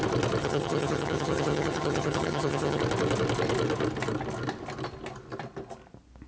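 A more-than-100-year-old Hexagon sewing machine, built by the Standard Sewing Machine Co., sewing a test seam through cotton at a fast, even stitching rhythm. About four seconds in it slows and fades to a stop, with a few separate clicks near the end.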